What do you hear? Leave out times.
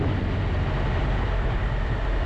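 Triumph Tiger 1200 motorcycle's three-cylinder engine running under way, heard from on the bike as a steady low rumble with road and wind noise.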